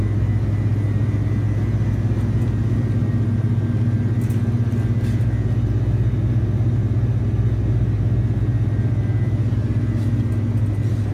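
A steady low hum that holds level throughout, with a few faint clicks over it.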